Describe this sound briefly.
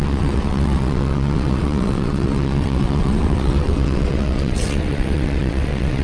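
Steady low drone of a passenger ferry's engines and deck machinery.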